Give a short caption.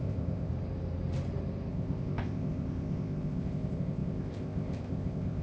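Inside a MAZ-303 low-floor city bus under way: steady engine and road noise, with occasional short clicks and rattles.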